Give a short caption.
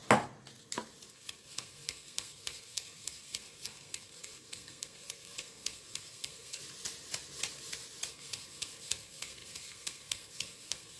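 A round flour sieve being shaken back and forth to sift flour.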